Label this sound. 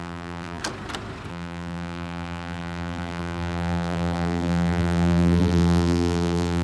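diesel engine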